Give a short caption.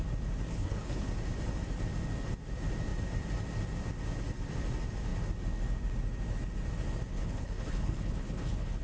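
Helicopter in steady flight, heard from inside the cabin: a loud, unbroken engine and rotor drone with a thin, steady high whine over it.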